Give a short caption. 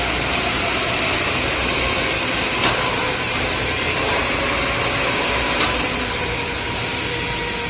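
Metal lathe running while it turns a steel stud bar under flowing coolant: a steady mechanical hum with a hiss.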